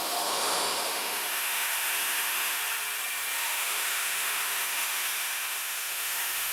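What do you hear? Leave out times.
A few knocks as the steel sledgehammer head is set in a bench vise.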